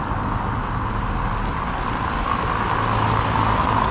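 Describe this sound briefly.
Steady street traffic noise.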